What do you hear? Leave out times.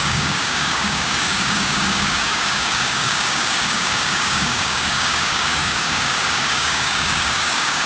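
Heavy tropical downpour pouring onto roofs and a flooded yard, a steady dense hiss.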